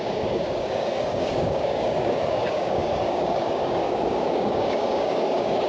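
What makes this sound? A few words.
wind and surf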